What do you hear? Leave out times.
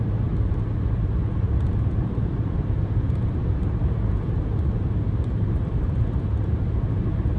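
Steady low rumble of road and wind noise inside a car cruising at motorway speed.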